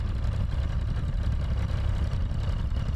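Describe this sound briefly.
Vintage tractor engine running steadily as it pulls a plough, under heavy wind rumble on the microphone.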